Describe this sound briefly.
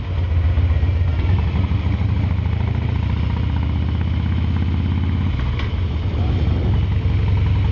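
Harley-Davidson V-twin engine running as the motorcycle rides at low speed.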